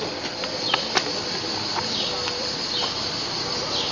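A man chewing a mouthful of fettuccine close to a clip-on microphone, with a few soft mouth and fork clicks in the first second or so, over a steady high-pitched background drone.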